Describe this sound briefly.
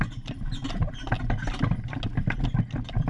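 Horse-drawn wagon rolling along a paved street: a steady low rumble with a constant scatter of irregular rattles and knocks.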